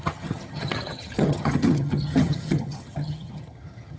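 A few irregular knocks and clunks, the sharpest about one and a half seconds in and again near two and a half seconds, then quiet near the end.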